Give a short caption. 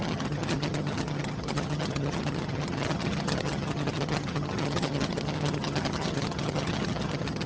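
Jet boat engine running steadily at speed, with wind buffeting the microphone.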